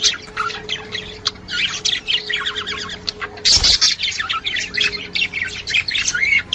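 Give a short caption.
Budgerigars chattering and warbling: a dense, unbroken stream of rapid chirps and squawks, the budgie chatter used to encourage a hen to breed.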